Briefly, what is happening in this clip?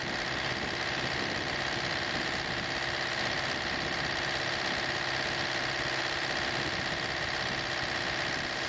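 Kubota V2203 2.2-litre four-cylinder diesel engine running steadily at low idle.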